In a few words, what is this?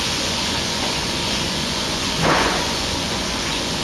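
chopsticks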